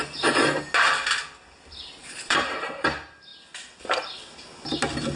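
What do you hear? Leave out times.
Metal parts of a disassembled electric PTO clutch being handled, set down and worked on a steel workbench: scattered sharp knocks and clinks, about seven in all, with scraping and rubbing between them.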